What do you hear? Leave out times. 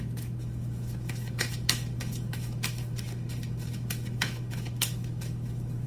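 A deck of oracle cards being shuffled by hand: a run of light card clicks and riffling.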